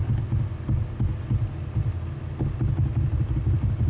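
A man coughs once at the start, followed by a low throbbing, about three uneven thumps a second, over a steady low hum.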